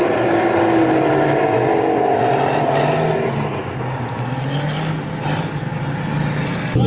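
Cummins diesel engines of Dodge mega trucks running hard through mud, heard from across the field, their pitch sinking and fading about three and a half seconds in. Just before the end the engine sound jumps suddenly louder.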